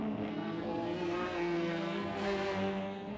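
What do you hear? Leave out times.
Racing car engines at race pace, their pitch climbing under acceleration and dropping at gear changes and braking as cars pass.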